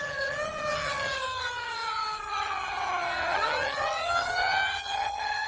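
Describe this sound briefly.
Roof-mounted motor-driven siren on an emergency vehicle, wailing. Its pitch slides down in several steps with brief small rises.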